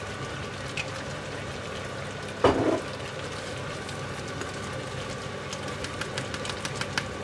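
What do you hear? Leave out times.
A meat and vegetable stew sizzling and simmering in a cast-iron Dutch oven, with a steady hum underneath. It is stirred with a wooden spatula, and a few short clicks and knocks come from it on the pot.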